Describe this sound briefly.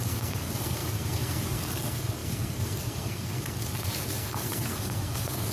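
Hands squelching and kneading wet, sloppy mud in a plastic tub, with many scattered small wet clicks and splats.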